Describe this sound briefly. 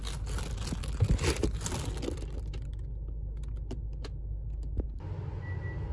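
Takeout packaging being handled: irregular clicks and crinkles from a fried-chicken box, its rubber band and plastic sauce cups.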